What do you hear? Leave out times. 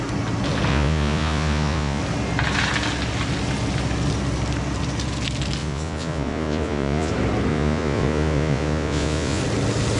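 Takeuchi TB2150 excavator's diesel engine running under working load, swelling and easing as the machine digs.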